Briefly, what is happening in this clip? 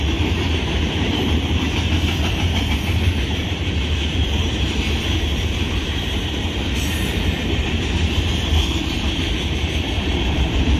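Freight cars of a manifest train rolling past at a grade crossing: a steady, loud rumble of steel wheels on the rails, with a few sharp clanks now and then.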